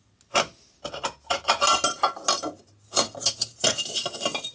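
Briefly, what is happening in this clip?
Metal clinks and scrapes of workshop tools and parts being handled.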